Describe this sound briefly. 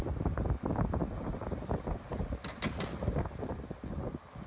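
Steady low hum.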